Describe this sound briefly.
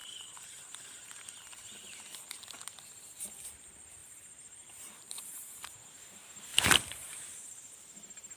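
A steady high-pitched insect drone from the swamp.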